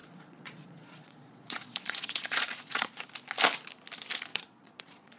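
2012 Topps Magic card pack wrapper crinkling and tearing as it is opened. The crackling starts about one and a half seconds in, runs for about three seconds, and is loudest near the end.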